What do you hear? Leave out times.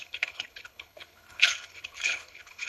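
Close-miked eating: chewing and wet mouth sounds with sharp crunchy clicks as a mouthful of rice and curry eaten by hand is chewed.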